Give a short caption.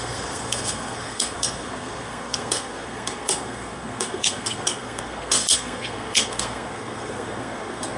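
Homemade sauerkraut sizzling as it is tipped out of a glass jar into a preheated skillet.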